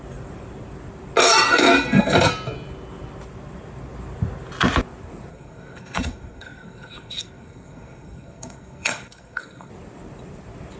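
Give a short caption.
Plastic cling wrap crinkling as it is stretched over bowls of egg mixture.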